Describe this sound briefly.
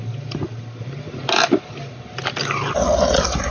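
Sticky, wet squelching of white-glue slime, with borax solution added, being worked by hand in a glass bowl.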